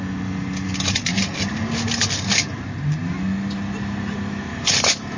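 An engine running steadily, its pitch rising briefly a few times, with light metallic clinks of bolts and tools at a truck's wheel hub: a cluster of clinks about one to two and a half seconds in and a sharper clink about five seconds in.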